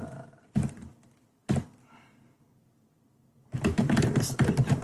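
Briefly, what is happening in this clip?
Typing on a computer keyboard.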